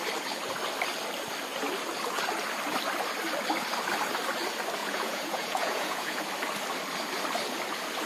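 Muddy floodwater flowing steadily past fallen trees, an even stream-like noise.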